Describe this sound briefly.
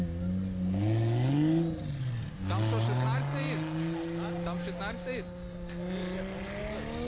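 Drift cars' engines revving hard on and off the throttle, the pitch climbing and dropping again and again, with tyres squealing as they slide through the corner.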